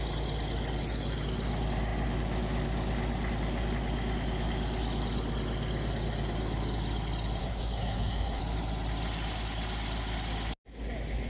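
Old tractor's engine idling steadily close by, with a brief dropout near the end.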